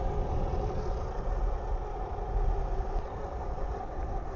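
Burromax electric minibike riding along: a steady motor whine over a heavy rumble of wind on the microphone.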